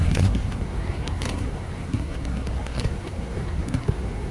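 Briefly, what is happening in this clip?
Light rain: faint, scattered raindrops tapping irregularly on wet garden leaves, a few separate drops at a time.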